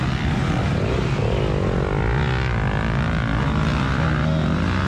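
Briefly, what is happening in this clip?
Several dirt bike engines revving hard and unevenly, pitch rising and falling, as riders fight for traction in deep mud.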